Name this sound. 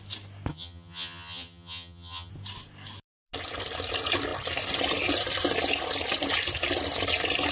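running water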